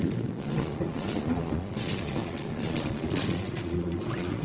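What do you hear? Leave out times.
Cabin of a ZiU-682GM1 trolleybus under way: steady running noise with a low hum, broken by frequent rattles and knocks from the body.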